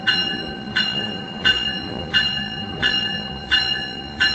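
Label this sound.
locomotive bell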